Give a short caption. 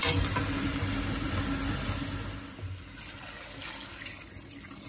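Water poured into a steel cooking pot of stew, with a metal ladle clinking and knocking against the pot.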